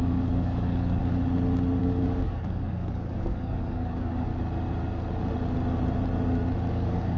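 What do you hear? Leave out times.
Triumph Tiger 800 XCA's 799 cc inline-triple engine running steadily while riding.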